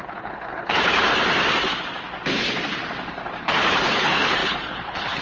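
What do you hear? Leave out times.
A low motor hum slowly growing louder.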